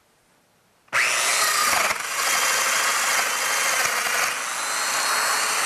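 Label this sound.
domino joiner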